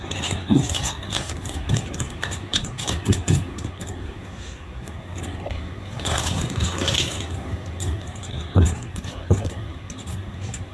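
Sliced onion and spiced flour being mixed and squeezed by hand in a glass bowl: faint crackling and rustling, with two light knocks about two-thirds of the way through.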